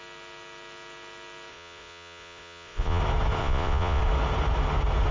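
A faint steady electrical hum in near silence. About three seconds in, a steady low rumbling noise cuts in abruptly and carries on much louder.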